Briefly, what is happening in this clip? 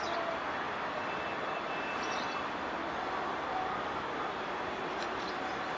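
Formation of Airbus EC120 Colibri light helicopters flying past at a distance: a steady rushing hum of rotors and turbine engines, with no distinct blade beat.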